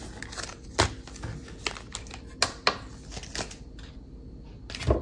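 Trading card packs and cards being handled: crinkling wrapper and several sharp clicks and taps at irregular intervals.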